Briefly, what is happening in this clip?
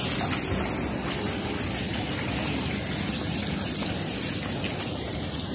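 Outdoor fountain water jets splashing into a stone basin, a steady hiss of falling water that grows gradually fainter.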